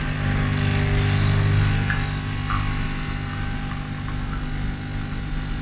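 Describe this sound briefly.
Nespresso capsule machine's pump humming steadily as it brews an espresso, with coffee running into a glass cup.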